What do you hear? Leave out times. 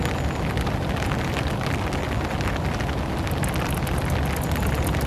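Steady rain falling, an even hiss.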